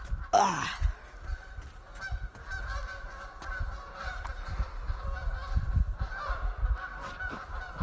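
Rumbling bumps and knocks of a handheld phone's microphone being carried at a run, with a short falling vocal sound about half a second in and a faint steady high tone in the background.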